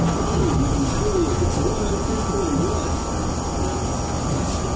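Night insects chirring steadily over a low background hum, with faint wavering low sounds beneath.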